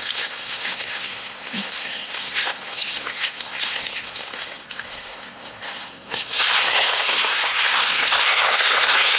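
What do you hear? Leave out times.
Water pouring, sloshing and splashing as cut fish steaks are washed by hand in a basin of water.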